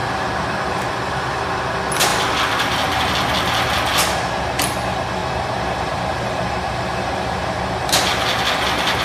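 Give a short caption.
1992 Kingston HRC24100 heavy-duty gap-bed engine lathe running: a steady low hum from the motor and headstock gearing.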